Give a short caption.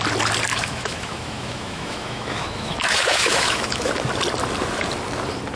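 Water splashing and sloshing in the shallows as a hooked carp thrashes while it is landed and held by hand. A handful of separate splashes.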